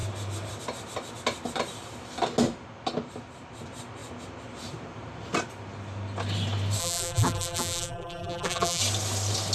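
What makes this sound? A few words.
kitchen sink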